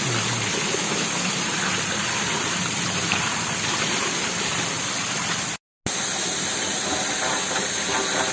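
Water pouring steadily from a small spout and splashing over a person bathing beneath it, a continuous gushing hiss. It cuts off abruptly about five and a half seconds in, after which a similar steady hiss carries on.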